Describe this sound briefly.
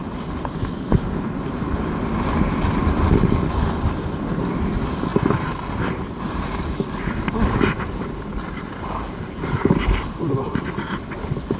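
Skis scraping and hissing over groomed snow on a downhill run, with wind on the microphone and irregular sharp knocks.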